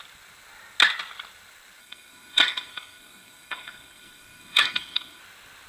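Paintball marker firing four single shots, unevenly spaced one to two seconds apart, each a sharp pop.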